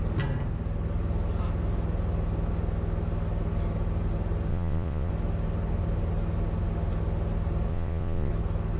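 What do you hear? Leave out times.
Engine of an engine-driven welder on a service truck running at a steady speed, with a few sharp clicks from work on a steel excavator arm.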